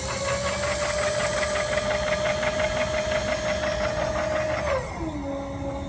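Servo power feed on the knee (Z axis) of an Acra Bridgeport-style knee mill, running. Its motor whine rises and settles to a steady pitch with a fast, even gear chatter. About four and a half seconds in, it drops to a lower pitch.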